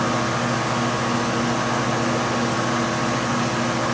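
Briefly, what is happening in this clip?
A machine motor running steadily, giving an even hum and whir that does not change.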